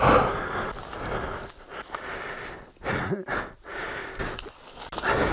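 A rider breathing hard and out of breath, with several heavy breaths and a brief rising groan about three seconds in.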